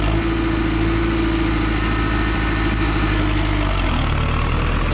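Farmtrac 6055 tractor's diesel engine running steadily at about 1700 rpm in high second gear while the tractor pulls a disc harrow. A held mid-pitched tone over the engine hum fades out about four seconds in.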